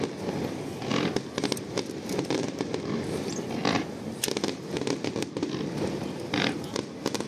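Aerial fireworks bursting in close succession: a continuous low rumble of booms, broken by many sharp cracks and crackles.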